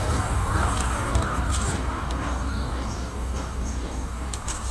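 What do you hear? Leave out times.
Small knife blade carving into a peeled white oak branch: a scatter of short scrapes and clicks from the cutting strokes, over a low steady rumble. Faint high chirps, likely birds, come in briefly a few times.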